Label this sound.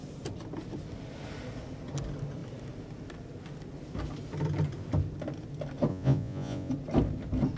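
gear lever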